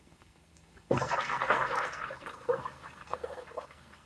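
Liquid pouring from a plastic watering can onto garden soil, starting about a second in and tapering off to a few faint trickles and drips.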